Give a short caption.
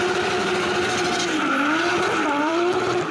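V8 muscle car held at high revs with tyres squealing, as in a burnout.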